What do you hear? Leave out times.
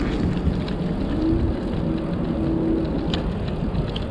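Bicycle rolling along a trail: a steady crackling tyre noise mixed with wind on the microphone.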